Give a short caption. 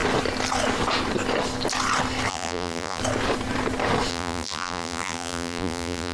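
Close-miked crunching and chewing of powdery blender-crushed ice, with irregular crisp crunches all the way through.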